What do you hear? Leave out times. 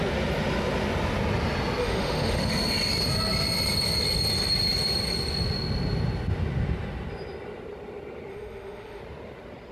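Blue-and-yellow electric multiple unit running past the platform.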